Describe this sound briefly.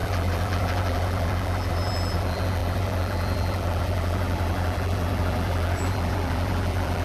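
Ferguson TO35 tractor's four-cylinder gasoline engine running steadily with an even low hum.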